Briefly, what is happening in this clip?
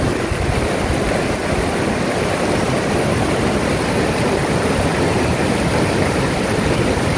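Rushing water of a fast, rocky mountain stream pouring over rapids, a steady, even rush.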